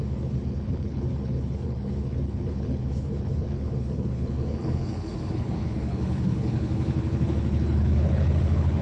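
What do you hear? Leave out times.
Caterpillar C13 ACERT diesel engine of a 2009 NABI 40-SFW transit bus, heard from inside the bus, running steadily at idle.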